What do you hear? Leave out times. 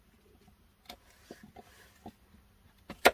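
Loose rock and gravel shifting and knocking against rock: sparse, sharp clicks and knocks with quiet between.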